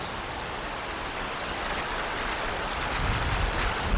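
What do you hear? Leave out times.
Wind buffeting an outdoor microphone.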